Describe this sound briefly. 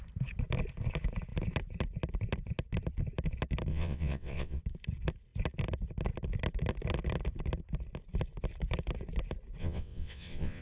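Slime being stirred and folded in a bowl with a spatula.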